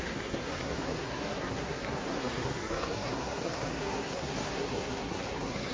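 Water pouring out of a spillway culvert pipe and churning into the pool below: a steady, even rush.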